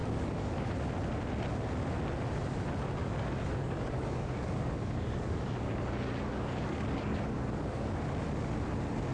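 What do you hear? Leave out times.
Harley-Davidson Roadster's 1202 cc V-twin engine running with a steady note while riding at road speed, mixed with heavy wind noise on the helmet-mounted microphone.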